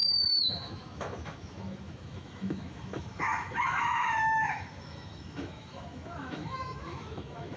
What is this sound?
Sound effects > Animals
Magpie Bird sound
This is a magpie sound recorded with mobile.
magpie, bird, chirping